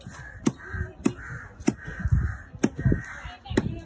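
A large fish-cutting knife chopping through fish onto a wooden chopping block: about six sharp strikes, one every half-second to second. A hazier calling sound runs between the strikes.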